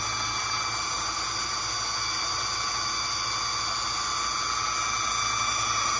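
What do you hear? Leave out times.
Electric kitchen blender running, blending a thick avocado dressing.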